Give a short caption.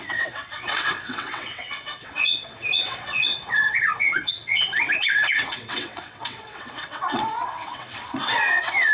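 A young Nias white-rumped shama (murai batu) singing in its cage: short clear whistles and fast rattling trills, phrase after phrase. Scattered clicks and wing flutters from the bird moving about the cage.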